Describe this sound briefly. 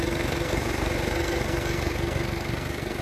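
Kia Sportage engine idling steadily, heard up close with the bonnet open.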